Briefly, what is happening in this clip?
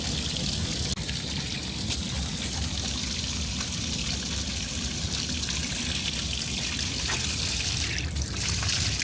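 Small stream of water trickling and splashing down a hillside, a steady even hiss.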